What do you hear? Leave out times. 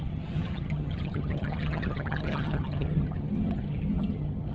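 Water lapping and splashing against a float tube, with wind rumbling on the microphone.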